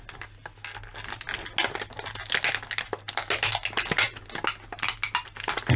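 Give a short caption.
Stiff clear plastic packaging crinkling and clicking in the hands as an action figure is worked out of its blister tray and wrappings.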